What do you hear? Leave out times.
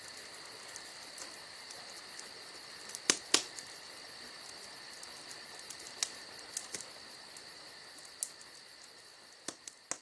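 Crickets trilling steadily in the night, with a wood campfire crackling and snapping now and then.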